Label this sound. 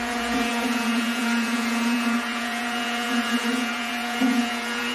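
orbital sander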